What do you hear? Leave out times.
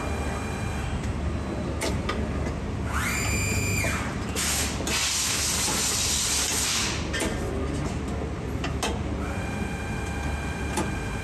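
Automatic transformer soldering machine cycling.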